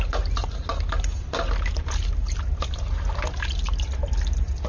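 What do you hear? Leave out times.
Water splashing and dripping as raw fish pieces are tipped from a plate into a steel bowl of water and rinsed by hand.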